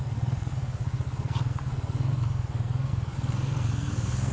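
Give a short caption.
Motorcycle engine running steadily at low road speed, a pulsing low throb.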